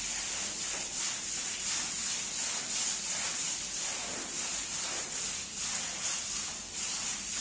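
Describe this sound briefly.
A wet rug being cleaned.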